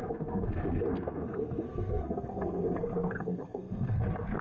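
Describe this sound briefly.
Muffled water gurgling and bubbling through an underwater camera's housing while diving, loud and continuous with irregular swells.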